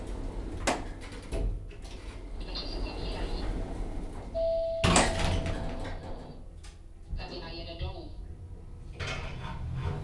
Hotel Gloria - elevator
riding the elevator
23 June 2012, ~08:00